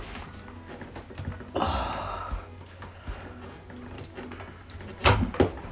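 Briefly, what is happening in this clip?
Scattered knocks and bumps of handling.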